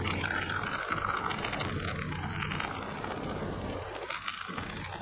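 A thin stream of hot water from a gooseneck kettle pouring onto ground coffee in a paper-filtered pour-over dripper: a faint, steady trickle as the grounds are wetted and swell.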